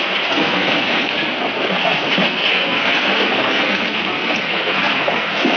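Kayak being paddled: a steady wash of water noise from the paddle strokes and water lapping around the hull, with a slightly louder splash or knock near the end.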